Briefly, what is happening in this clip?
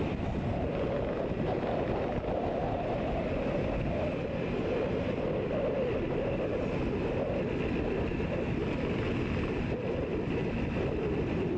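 Yamaha RD400's air-cooled two-stroke parallel-twin engine running steadily at cruising speed, heard from the rider's chin-mounted helmet camera.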